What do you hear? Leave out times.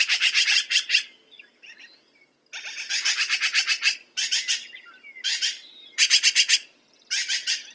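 Black-billed magpie chattering.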